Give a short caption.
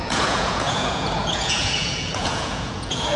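Badminton rally in a large echoing hall.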